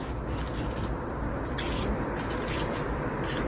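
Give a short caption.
A hand tool scraping lime mortar in the joints between the cobbles and bricks: soft, scratchy scrapes with a handful of sharp clicks.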